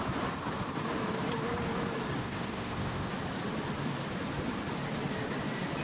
Eisenacher Straße, Ehrenberg/Seiferts (Rhön) - Rhönschafhotel.Schäferwagen
Ehrenberg, Germany, 25 July 2013, ~15:00